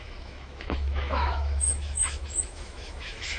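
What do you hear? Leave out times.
A long-handled garden hoe chopping into overgrown weeds and grass.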